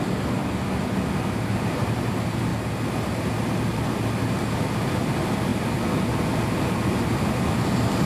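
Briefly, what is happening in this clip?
Cessna light aircraft in flight: the piston engine and propeller give a steady drone with rushing wind, growing gradually louder.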